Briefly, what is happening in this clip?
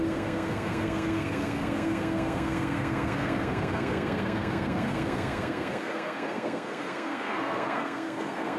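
Jet airliner engines running, a steady rushing noise with a constant low hum.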